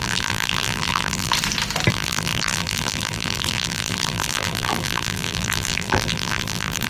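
Dried guajillo and chile de árbol chiles frying in hot oil in a stainless-steel skillet, giving a steady crackling sizzle, while a wooden spoon stirs them around the pan.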